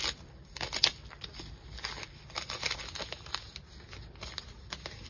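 Wrapped tea sachets crinkling and tapping on a wooden tabletop as they are handled and laid out, in scattered small rustles with a sharper click about a second in.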